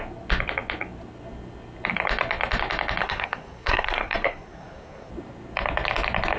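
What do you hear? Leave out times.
Linear mechanical keyboard switches (Keychron Milky Yellow Pro, Keychron Yellow Pro SMD and lubed Durock POM) typed on a Keychron Q1 keyboard, in a dozen or so short runs of rapid keystrokes separated by silent gaps.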